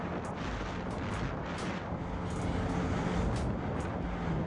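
Jet ski engine running steadily at cruising speed over a rush of water and wind, with short sharp slaps of the hull on the small chop a couple of times a second.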